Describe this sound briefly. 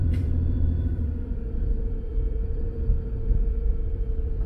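Car driving slowly, heard from inside the cabin.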